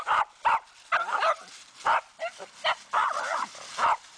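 Boston terrier barking repeatedly, short barks coming about two to three a second.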